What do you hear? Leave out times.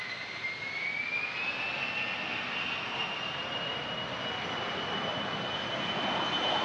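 Business jet's turbofan engines spooling up for takeoff.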